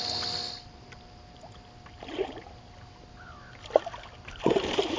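A steady hiss that cuts off abruptly about a second in, then a hooked northern pike splashing and thrashing at the surface in the shallows, with a few sharper splashes near the end.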